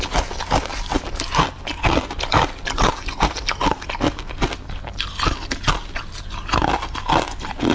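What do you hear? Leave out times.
Close-miked chewing and crunching of a crisp food, a dense, irregular run of sharp crunches with bites in between.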